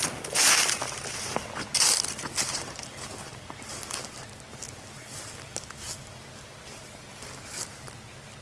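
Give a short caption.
Footsteps crunching and scuffing through dry fallen leaves.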